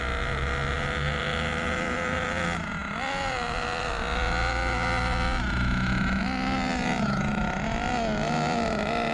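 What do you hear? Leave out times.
Small two-stroke nitro glow engine of an RC buggy (an O.S. engine) running on a rich break-in tune, its pitch wavering up and down with light throttle as the buggy makes slow circuits.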